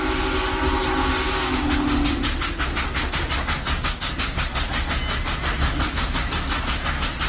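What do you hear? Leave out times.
Southern Railway 2-8-2 steam locomotive No. 4501 working hard.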